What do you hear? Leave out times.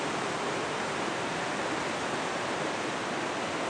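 Whitewater rapids of a river slalom course rushing steadily.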